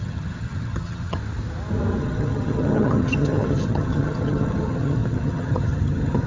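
Tennis ball struck by racquets a few times, each a sharp pop, over a steady low motor rumble that gets louder about one and a half seconds in.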